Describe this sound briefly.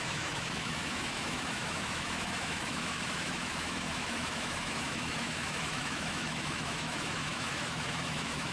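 Portable band sawmill's engine running steadily, with a continuous hiss over it.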